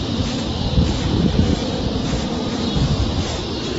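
Footsteps and the rustle of dense watermelon vines and grass as someone walks through the patch, an irregular low brushing with a few soft thuds.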